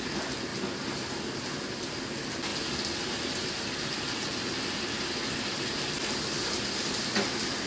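Bitter melon stir-fry sizzling and simmering steadily in the pan as its liquid is cooked off, with a couple of sharp clicks near the end.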